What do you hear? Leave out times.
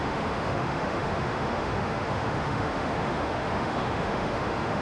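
Steady rushing of flowing water, even and unbroken, with a few faint, short high chirps.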